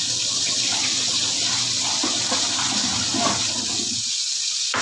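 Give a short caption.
Red snapper heads frying in hot oil in a wok: a steady sizzle with scattered pops and crackles.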